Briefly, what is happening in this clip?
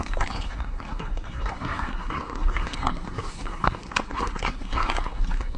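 Stand-up paddleboard paddle dipping and pulling through calm lake water in irregular strokes, with splashing and trickling of water off the blade and around the board.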